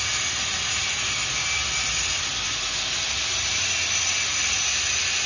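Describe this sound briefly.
Small corded handheld power tool working a metal exhaust part: a steady hissing whir.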